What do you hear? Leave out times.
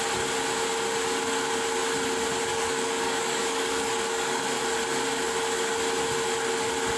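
A steady machine-like whir with a constant hum at one pitch, unchanging throughout.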